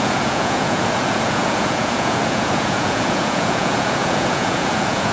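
Fast white water rushing through a rocky river canyon: a steady, unbroken roar.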